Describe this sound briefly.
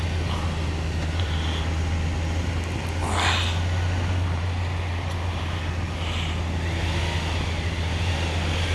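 Motorcycle engine running under way, recorded from a camera on the bike, with a steady hum and road noise.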